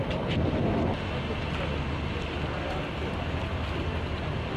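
Wind buffeting the camcorder microphone as a steady low rumble, with gusts in the first second. Faint crowd voices sit underneath.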